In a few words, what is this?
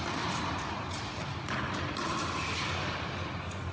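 tennis ball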